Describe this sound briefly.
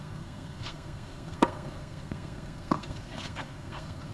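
Tennis ball bounced on the court before a serve: a handful of short, sharp knocks.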